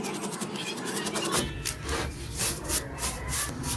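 Paintbrush bristles scrubbing dust off the old winding of a pedestal fan motor's stator: faint, quick scratchy strokes, several a second.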